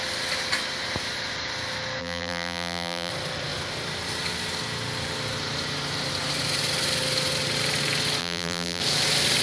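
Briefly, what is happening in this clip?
Hot-water pressure washer running steadily, with the hiss of a rotary surface cleaner blasting hot water onto concrete.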